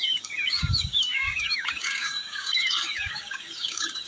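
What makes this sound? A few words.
fish splash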